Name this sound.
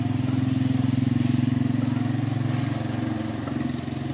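vehicle engine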